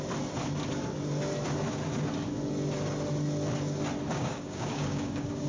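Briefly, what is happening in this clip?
Insulation blowing machine running steadily: its blower gives a constant hum over rushing air, with a light rattle as loose-fill insulation flakes are blown through the hose.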